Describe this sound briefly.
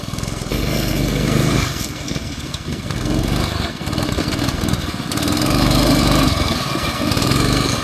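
Small go-kart engine running hard, its pitch rising and falling as the kart is driven fast.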